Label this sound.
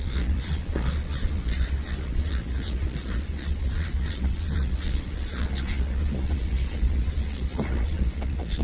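fur rubbing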